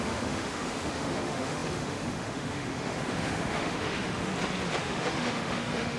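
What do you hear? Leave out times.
Powerboat engines running under a steady rush of wake and waves, with wind buffeting the microphone.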